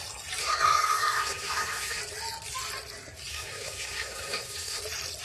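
Hand-milking: jets of milk squirting into a metal bucket that already holds frothy milk, a repeated hissing spray. A brief high-pitched voice comes in about a second in.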